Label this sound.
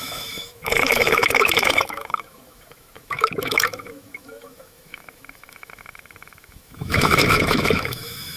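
scuba bubbles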